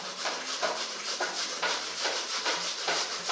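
Aipim-coco cassava root being grated by hand, with rhythmic rasping strokes about three a second.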